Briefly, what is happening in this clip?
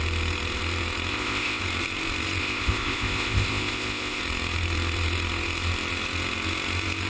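Racing go-kart engine running hard through a lap, recorded on board, its pitch rising and falling again and again as the kart slows for corners and speeds up out of them.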